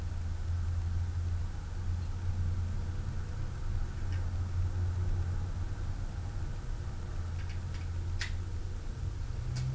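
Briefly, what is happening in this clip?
A steady low rumble that holds unchanged throughout.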